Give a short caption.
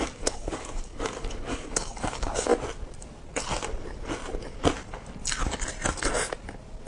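Close-miked biting and chewing of a powder-coated block of ice.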